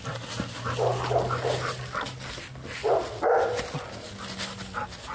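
A dog making short whines and yelps, the loudest a little over halfway through, while dry leaves rustle under the large branch it is dragging.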